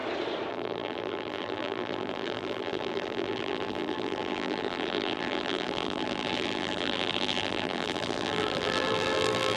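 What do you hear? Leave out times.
Train running noise with a diesel locomotive horn.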